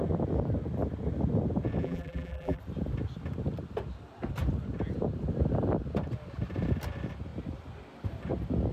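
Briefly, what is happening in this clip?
Wind buffeting the microphone outdoors, with indistinct voices of people talking nearby.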